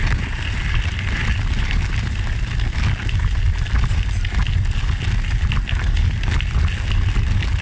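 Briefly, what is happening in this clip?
Wind rumbling steadily on the microphone while moving along a gravel trail, with a constant crunch and scattered ticks from the trail surface underfoot or under the wheels.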